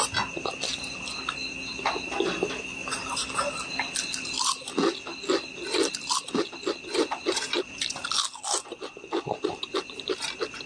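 Close-up chewing and crunching of potato chips eaten by hand, a dense run of irregular crisp crackles mixed with wet mouth sounds.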